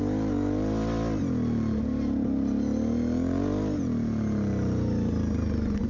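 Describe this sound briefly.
Kawasaki KFX 700 V-Force quad's V-twin engine being ridden.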